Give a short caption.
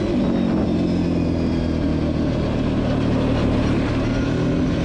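Kawasaki KFX 700 quad's V-twin engine running under way, its pitch rising and falling again and again as the rider opens and closes the throttle.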